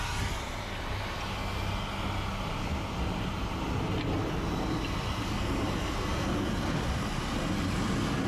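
Motor vehicle engine running steadily, a low hum that grows somewhat louder in the second half, with one faint click about four seconds in.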